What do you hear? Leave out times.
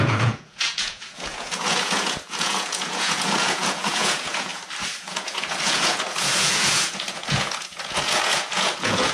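A sack crinkling and rustling as dry cement powder is tipped and poured into a plastic bucket for pointing mortar.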